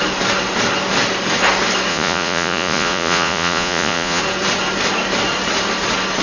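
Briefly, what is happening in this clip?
Buckle-plate paper folding machine running steadily: a dense, fast mechanical clatter over a steady hum.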